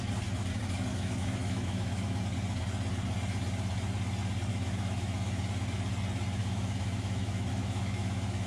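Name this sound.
car engine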